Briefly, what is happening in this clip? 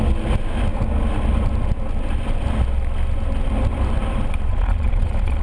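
A scooter under way, heard from a camera mounted on it: a steady engine drone with wind and road noise. The engine note shifts a few times as the speed changes.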